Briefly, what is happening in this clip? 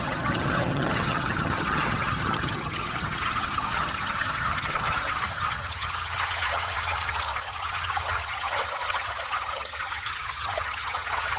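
A dense school of sarpunti barbs thrashing and jostling at the water's surface: a continuous crackle of many small splashes.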